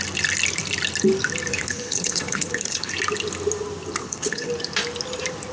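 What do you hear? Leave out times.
Water dripping and trickling into shallow puddles on wet paving stones.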